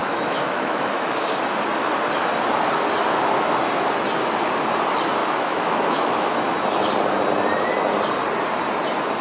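Steady outdoor background noise, the hum of distant traffic, with a few faint short high chirps.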